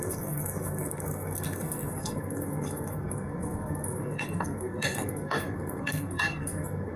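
Fried okra being slid off a plate into gravy in a steel pan: a run of light clicks and taps of the plate and utensils against the pan starts about halfway in, with the sharpest one near the end, over a faint steady low hum.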